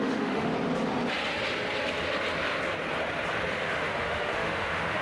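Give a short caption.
Jet engine noise of a four-engined Airbus A380 on its landing approach.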